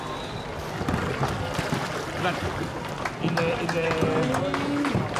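Outdoor venue sound at the end of a canoe polo match: voices of players and spectators calling out at a distance, more of them and louder in the second half, with scattered sharp knocks over a steady background of water and crowd noise.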